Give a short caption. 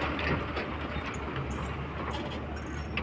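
Tata Hitachi crawler excavator's diesel engine running steadily while the machine is worked off a flatbed trailer, with a few short sharp knocks scattered through.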